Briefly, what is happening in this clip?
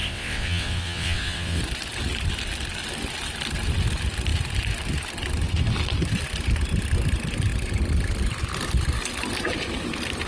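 Bicycle tyres rolling over a gravel path: a steady crunching hiss with scattered small clicks, over a low rumble of wind on the microphone.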